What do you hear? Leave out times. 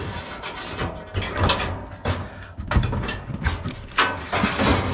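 Whirlpool dryer's broken coil heating element being worked out of its sheet-metal heater housing: irregular metallic rattling, clinking and scraping of the wire coils and bracket against the sheet metal.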